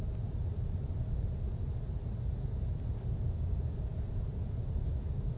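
Jet airliner cabin noise in cruise flight: a steady low rumble of engines and airflow.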